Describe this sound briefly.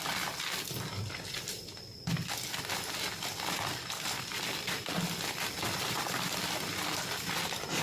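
Hands crushing a heart-shaped block of reformed gym chalk.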